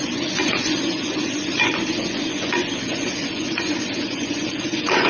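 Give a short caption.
Wooden spatula stirring soaked rice in a pot, knocking against the pot several times over a steady sizzle of the rice frying.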